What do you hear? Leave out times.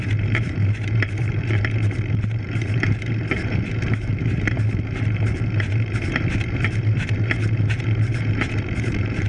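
Road bike climbing a steep dirt road, heard from a frame-mounted camera: a steady low rumble of tyres and frame vibration over the dirt, with frequent small clicks and rattles.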